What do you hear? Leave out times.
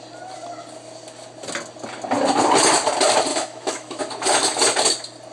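Dry cornstarch being handled.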